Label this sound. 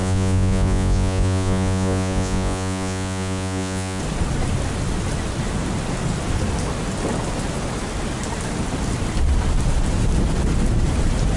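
thunderstorm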